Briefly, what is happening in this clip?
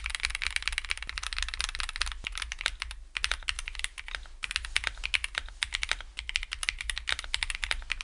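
Typing test on an Akko ACR Pro 75 gasket-mount mechanical keyboard with a solid acrylic case, polycarbonate plate and no case foam, fitted with hand-lubed Akko CS Jelly Black linear switches and Akko SAL double-shot ABS keycaps.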